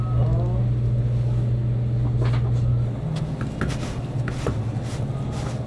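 A steady low machine hum. Over it come light rattling and clicking as a chimney cake on its metal roller is turned in a tray of sprinkles and a metal spoon scoops sprinkles over it, with a few sharp clicks in the second half.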